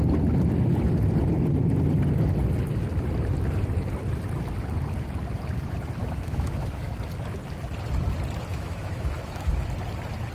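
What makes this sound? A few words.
creek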